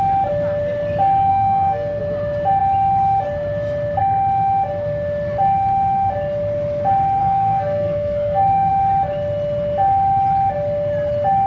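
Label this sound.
level crossing alarm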